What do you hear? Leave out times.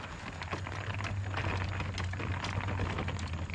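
Folding wagon cart being pulled over rough dirt: a dense crackling rattle of its wheels and frame crunching along the ground, with a low rolling rumble underneath.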